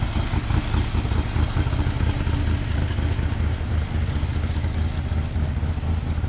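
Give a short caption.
Roush 427 cubic-inch stroker V8 of a Backdraft Cobra replica, exhausting through stainless side pipes.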